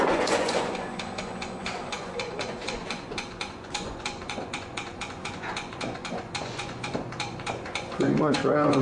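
Steady mechanical ticking, a few evenly spaced sharp clicks a second, with a short voice sound near the end.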